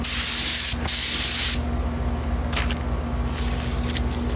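Compressed-air paint spray gun spraying paint: two hissing bursts of under a second each with a brief gap between, then a few short, fainter spurts. A steady low hum runs underneath.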